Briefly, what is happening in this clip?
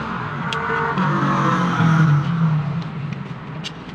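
Sharp metallic clicks and taps of pliers working on a car power window regulator, over a low steady hum.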